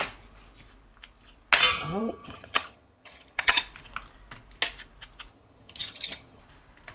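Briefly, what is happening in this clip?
Cardstock edges being rubbed with an ink applicator: quick, scratchy strokes on paper.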